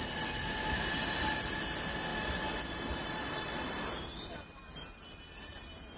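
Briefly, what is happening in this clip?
Metro train's steel wheels squealing on the rails, several high-pitched tones over the rumble of the passing train.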